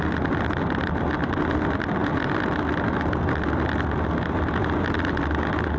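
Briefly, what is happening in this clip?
Street luge's urethane wheels rolling fast on asphalt, a steady roar mixed with wind rushing over the camera's microphone.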